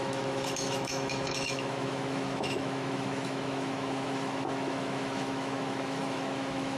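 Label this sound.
piston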